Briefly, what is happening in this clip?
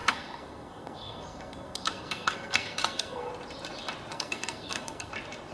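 Irregular metallic clicks and taps of a hand tool working the bolts of an engine's oil pump as it is screwed down onto the block.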